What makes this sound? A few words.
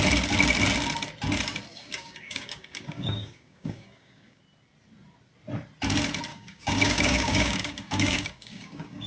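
sewing machine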